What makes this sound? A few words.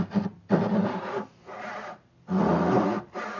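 handsaw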